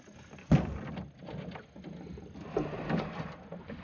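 A sharp, loud thunk as a backpack is dropped into an aluminum canoe, then smaller knocks and a rough scraping rumble as the canoe's hull is pushed over the shore gravel.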